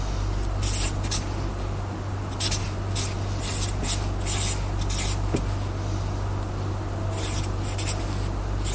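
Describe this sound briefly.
Felt-tip marker writing on paper: short scratchy strokes coming in several clusters, over a steady low hum.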